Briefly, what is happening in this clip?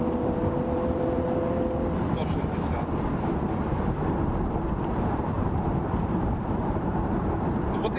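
Infiniti Q50's turbocharged engine heard from inside the cabin, pulling under acceleration.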